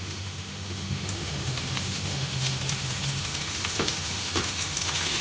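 Hot oil sizzling as ground chili paste fries with garlic, ginger and shallots in a pan, with a few light clicks of a metal spoon against the pan and a low steady hum underneath.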